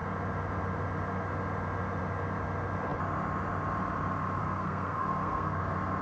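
Light aircraft's engine and propeller droning steadily in the cockpit, with a thin steady whine above the drone.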